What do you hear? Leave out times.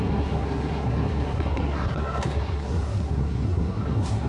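Caterpillar C13 ACERT diesel engine of a NABI 40-SFW transit bus, heard inside the cabin from the rear seats, running steadily.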